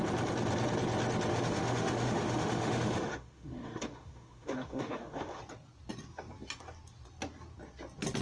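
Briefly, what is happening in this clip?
Electric sewing machine running steadily, stitching a zigzag through a sheet of paper.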